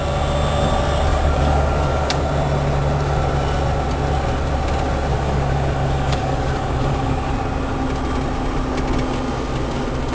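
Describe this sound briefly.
Electric drive motor of a converted battery-electric pickup running while the truck drives, heard inside the cab along with road noise: a steady low hum.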